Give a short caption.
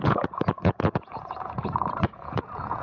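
Underwater sound from a camera held below the sea surface: a muffled rush of water with many irregular sharp clicks and crackles.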